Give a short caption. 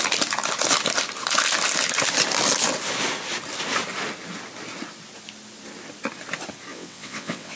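Foil wrapper of a baseball card pack being torn open and crinkled in the hands.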